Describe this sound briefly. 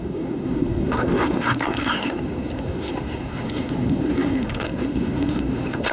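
Knife slicing red bell pepper and red onion over a wooden bowl.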